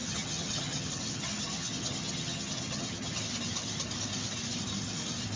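Wire whisk beating a small batch of honey-mustard dressing in a stainless steel bowl: a fast, even scraping, over a steady low mechanical hum.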